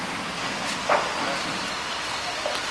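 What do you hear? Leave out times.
Steady outdoor background noise, like distant road traffic.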